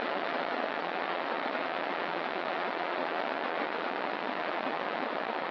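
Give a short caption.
Ocean surf washing around coastal rocks: a steady rushing wash that swells and eases slowly.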